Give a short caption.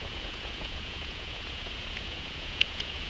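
Light rain falling on forest leaves and the trail: a steady, even patter.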